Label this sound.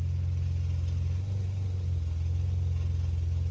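car engine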